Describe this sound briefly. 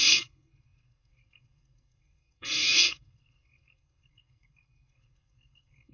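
Barn owl owlets giving their hissing food-begging calls.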